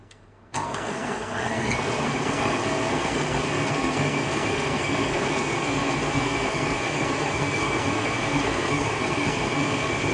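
KitchenAid Artisan stand mixer switched on about half a second in and running steadily at about medium speed, its flat beater creaming melted butter into brown and white sugar. A steady high motor whine settles in as it comes up to speed.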